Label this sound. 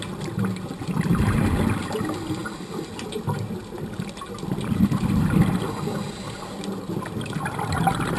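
scuba bubbles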